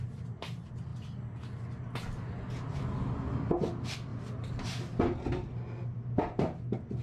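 Knocks, bumps and short scrapes of a wooden chair being handled and shifted on a concrete floor, with footsteps, scattered irregularly over a steady low hum.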